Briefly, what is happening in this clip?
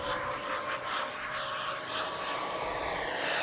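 JetCat P220-RXi model jet turbine on a large RC jet making a fast low pass.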